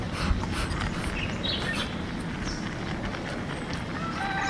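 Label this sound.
rooster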